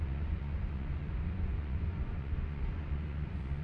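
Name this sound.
ambience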